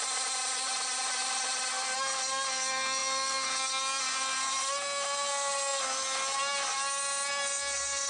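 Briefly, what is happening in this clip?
Cordless Dremel rotary tool drilling a hole through the plastic deck of a model kit.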